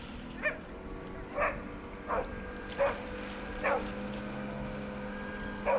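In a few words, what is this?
dog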